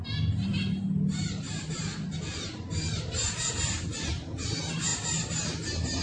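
Zebra finch calls: rapid, harsh, repeated squawks in quick succession, getting denser and louder from about three seconds in.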